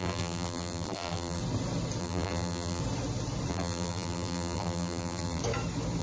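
Slices of luncheon loaf frying in a pan: a soft steady sizzle, with about six scattered clicks and taps of a utensil against the pan, the loudest about a second in.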